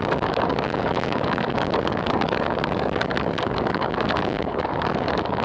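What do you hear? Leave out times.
Steady rush of wind over a bike-mounted camera's microphone on a fast road-bike descent at around 60 km/h, with no changes or separate events.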